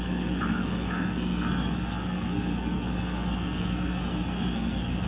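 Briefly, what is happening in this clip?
Steady hiss and low electrical hum from an outdoor nest-camera microphone.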